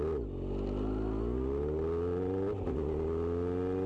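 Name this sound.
motorcycle exhaust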